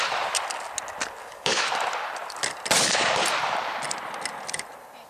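Three gunshots about a second and a half apart, each ringing out in a long echoing tail, with a few light clicks in between.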